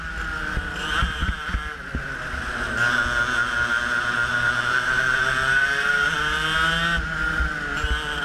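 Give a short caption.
Racing kart engine heard onboard at race pace.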